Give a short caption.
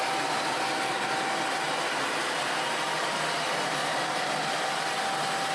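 Breddo Likwifier 300-gallon high-shear blender running on its 60 HP electric motor: a loud, steady whirring with a constant whine over it.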